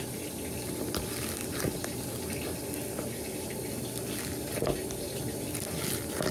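Washing machine running with a steady, faint watery churning. Over it, a few short clicks and crackles from hands squeezing foam-bead slime in a plastic tub, the loudest about five seconds in and near the end.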